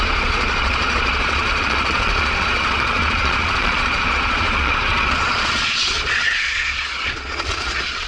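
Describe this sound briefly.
Drift trike rolling fast on asphalt: the steady rumble of its hard rear wheels on the road under heavy wind buffeting on the handlebar camera's microphone.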